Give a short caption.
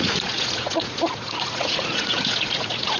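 Ducks dabbling at the water surface, their bills sieving and slurping up small floating food.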